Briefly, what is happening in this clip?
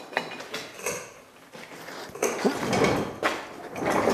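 Irregular metal clunks, knocks and scrapes from a stripped Audi TT mk3 body shell as it is rocked and lowered by hand onto its wheels.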